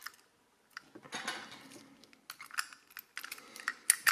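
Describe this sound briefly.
A slim metal tool scraping and clicking against a brass lock cylinder as a part is worked off it, in a string of short scrapes and clicks.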